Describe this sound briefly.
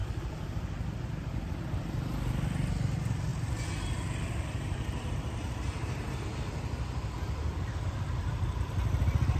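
Motorbike and scooter traffic in a narrow street: a steady low engine rumble.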